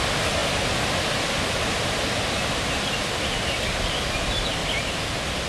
Mont-Saint-Guibert, Belgique - Alone with the big tree
Spring time, hot weather, a lot of wind in the leaves and alone with the big lime-tree.
Mont-Saint-Guibert, Belgium, 26 May 2017